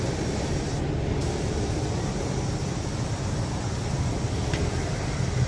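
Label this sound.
traffic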